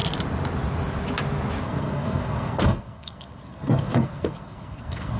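An SUV's front door slammed shut with one solid thud about three seconds in, then a door latch clicking twice or three times as a rear door is pulled open. The steady cabin noise drops when the front door shuts and comes back as the rear door opens.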